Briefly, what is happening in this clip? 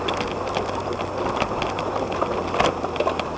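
An off-road vehicle's engine running steadily at low speed up a rough, rocky dirt track, heard from inside the cabin, with frequent small clicks and knocks from stones under the tyres and the body jolting.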